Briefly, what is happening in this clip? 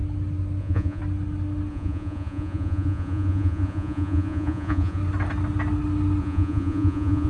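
Vehicle engine idling with a steady hum.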